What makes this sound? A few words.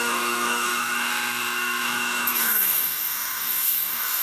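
rotary tool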